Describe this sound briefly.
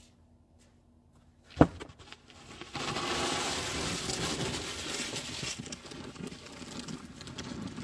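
A sharp knock.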